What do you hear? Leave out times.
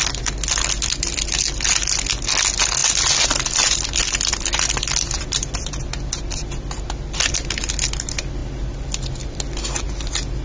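Cellophane wrapper of a rainbow swirl lollipop crinkling and crackling as hands squeeze and work it. A few sharp clicks come first.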